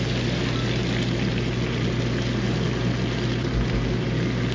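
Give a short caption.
Steady sizzle of diced pork frying in hot oil in a skillet as cold leftover rice is tipped in on top.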